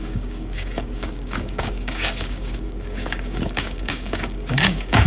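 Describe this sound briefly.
A deck of tarot cards being shuffled by hand: a steady run of quick card flicks and clicks.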